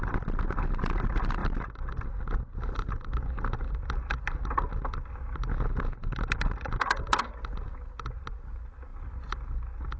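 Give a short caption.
Mountain bike ridden fast over a dirt forest trail: steady wind buffeting on the microphone and tyre rumble, with frequent rattles and knocks as the bike hits bumps.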